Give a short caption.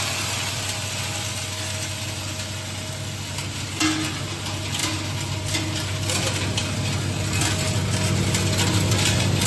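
Oil cake grinding machine running with a steady hum and a dense crackling hiss as pieces of oil cake are crushed.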